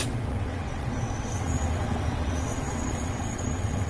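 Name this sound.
clicks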